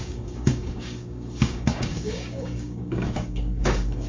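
Popcorn kernels popping now and then inside a pot with a glass lid, cooking in melted Skittles: about half a dozen sharp pops spread unevenly.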